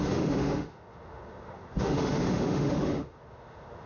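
Hot air balloon's propane burner firing: a loud blast that cuts off just under a second in, then a second blast of just over a second starting about two seconds in.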